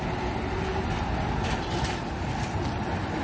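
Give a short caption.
Low-floor Alstom Cityway tram passing close by on street track.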